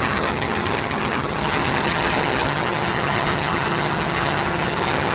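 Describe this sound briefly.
Motorised corn sheller running steadily, its engine and threshing drum making a loud, continuous mechanical noise with a low hum.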